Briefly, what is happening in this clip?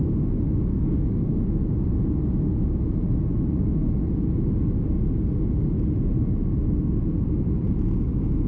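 Steady low rumble of a Boeing 767's turbofan engines and rushing airflow, heard inside the cabin beside the wing during the descent to land.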